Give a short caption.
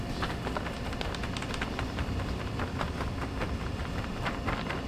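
Powder being poured from a plastic bag into a stainless steel mixing bowl: the bag crinkles in scattered crackles, over a steady low background rumble.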